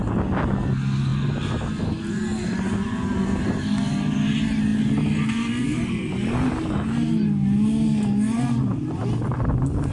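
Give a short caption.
Engines of several wreck-race cars, Mazdas, racing together.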